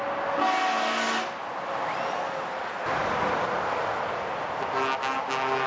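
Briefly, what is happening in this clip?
Lorries passing at motorway speed with steady tyre and engine noise.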